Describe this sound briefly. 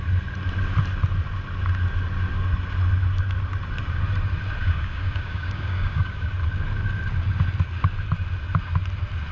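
Snowmobile engine running steadily under way, heard from on the sled.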